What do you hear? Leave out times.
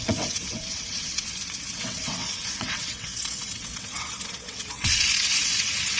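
Eggplant omelettes frying in oil in a nonstick pan: a steady sizzle.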